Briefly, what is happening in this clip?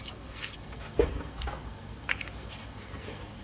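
Wooden spoon and chopsticks stirring a namul bibimbap of rice, bean sprouts and seasoned vegetables in a ceramic bowl: short soft scrapes and light clicks.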